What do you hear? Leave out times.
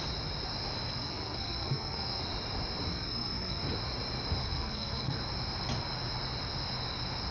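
Crickets chirping in a steady high trill, with a low steady hum underneath. Scattered irregular clicks and knocks sound throughout.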